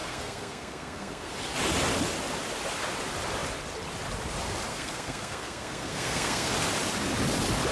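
Ocean waves and wind: a steady rushing wash that swells about two seconds in and again near the end.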